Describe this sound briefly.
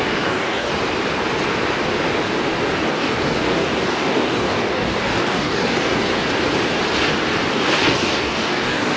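Ocean surf breaking and washing up the beach.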